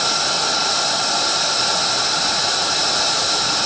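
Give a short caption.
An F-22 Raptor's twin Pratt & Whitney F119 afterburning turbofans, loud and steady as the jet flies past, with a high whine over the jet noise.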